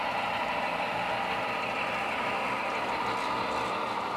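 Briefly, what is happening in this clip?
Engine sound of a DCC sound-equipped HO scale model diesel locomotive, played through its small onboard speaker: a steady mid-pitched run with little deep bass.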